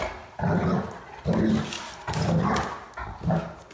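Two Great Danes, an adult and a puppy, play-fighting and giving short, deep play barks, about one a second.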